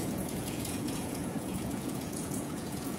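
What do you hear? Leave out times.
Food cooking in a closed, lidded pot on a stove: a faint, steady low bubbling with scattered small pops and ticks.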